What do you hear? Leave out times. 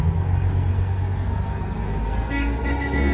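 Semi-truck diesel engines running as trucks roll past in a convoy.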